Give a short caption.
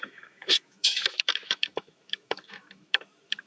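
Paper and notebook being handled and shifted about.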